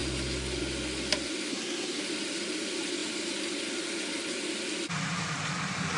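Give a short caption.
Food being stirred in a frying pan over a gas flame: a steady hiss with a few sharp clicks of the utensil against the pan.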